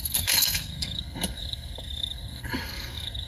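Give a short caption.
Crickets chirping steadily in a fast pulsing trill, with a few sharp clinks over it.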